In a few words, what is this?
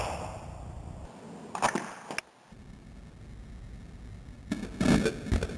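spud gun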